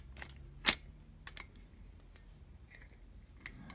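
Scattered light clicks and ticks of copper wire against glass as a stained-glass damselfly wing is worked into its copper wire body, several in the first second and a half, the sharpest about a second in, and a couple more near the end.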